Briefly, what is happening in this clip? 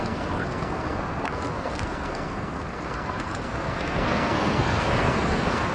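Sea water sloshing and lapping right at a camera held at the surface by a swimmer, with scattered small splash ticks.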